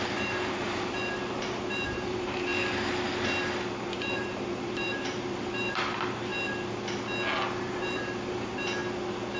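Patient monitor's pulse-oximeter tone beeping at a regular pace over the steady hum of theatre equipment. A sharp click about six seconds in and a brief rustle a little later.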